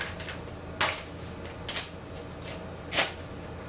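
Three sharp knocks, the last the loudest, a second or so apart, over a steady low room hum.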